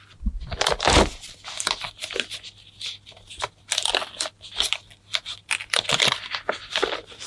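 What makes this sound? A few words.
spray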